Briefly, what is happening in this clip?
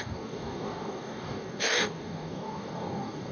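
Honeybees buzzing steadily around an open hive.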